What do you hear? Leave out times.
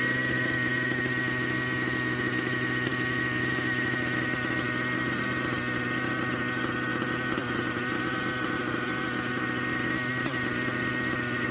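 Glow (nitro) engine of an Align T-Rex 700N model helicopter running steadily at idle, a constant high buzz with a fixed pitch.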